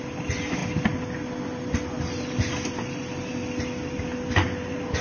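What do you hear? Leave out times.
Automatic jerrycan filling and capping line running with a steady hum.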